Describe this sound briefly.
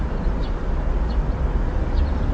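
Steady low background rumble with faint short high chirps scattered through it.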